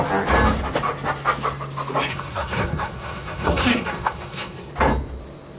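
Spaniel police dog panting, breath after breath, with two sharp knocks: a loud one near the start and another about four and a half seconds in.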